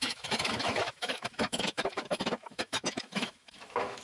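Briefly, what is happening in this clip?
Steel leaves of a 1962 Dodge D100 front leaf spring clattering, scraping and clanking against each other and the wooden bench as the spring pack is handled and taken apart.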